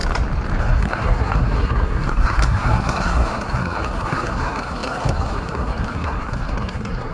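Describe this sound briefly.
Mountain bike being ridden along a trail: wind rushing over the action camera's microphone and tyres rolling over rough ground, with frequent sharp knocks and rattles.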